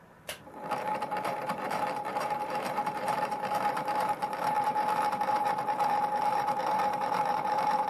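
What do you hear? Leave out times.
Small electric motor driving a train of 3D-printed plastic gears on steel shafts in pillow-block bearings.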